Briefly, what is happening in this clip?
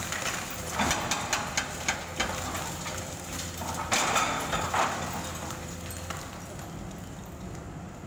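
Hydraulic excavator's diesel engine running steadily while its demolition attachment breaks up a concrete building.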